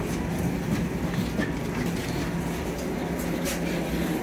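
Toronto streetcar running with a steady hum and a held low tone, with a few faint clicks.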